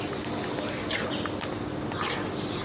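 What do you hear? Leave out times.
Hands kneading soft, sticky bread dough in a stainless steel bowl: irregular squelching and sharp clicks as the dough is pressed and folded. A faint steady hum runs underneath.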